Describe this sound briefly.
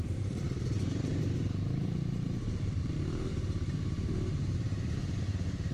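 Kawasaki KLX300R dirt bike's single-cylinder four-stroke engine running steadily at low trail speed.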